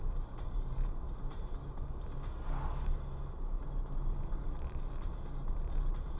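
Car driving at steady speed heard from inside the cabin: engine and tyre noise on the asphalt make a steady low rumble.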